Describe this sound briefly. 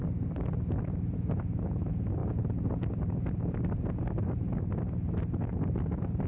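Motorboat running at speed: a steady low drone with the rush of water spraying off the hull, heavily buffeted by wind on the microphone.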